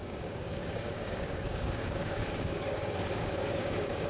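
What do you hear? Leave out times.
Baja 200cc minibike's single-cylinder engine running steadily as the bike is ridden, under a constant haze of wind and road noise on the helmet camera.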